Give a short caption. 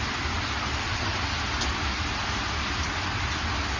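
Steady countryside rain: an even hiss of rainfall with a low rumble underneath and now and then a single drop ticking close by.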